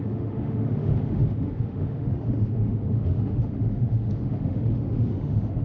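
Steady low rumble of road and tyre noise heard inside a moving car's cabin.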